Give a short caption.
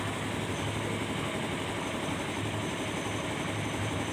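Small stationary engine running steadily with a rough, even chug.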